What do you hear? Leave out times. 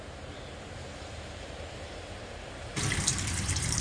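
Water pouring from a pipe into a fish tank.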